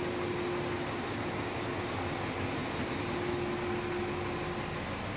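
Spartan fire truck's diesel engine running at raised RPM in pump mode, driving its Waters C-Series fire pump: a steady running noise with a steady hum that drops out about four and a half seconds in.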